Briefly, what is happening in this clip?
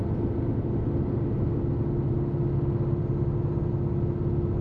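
Steady running noise inside a KiHa 261 series diesel limited express at speed: the low rumble of the diesel engines and wheels on the rails.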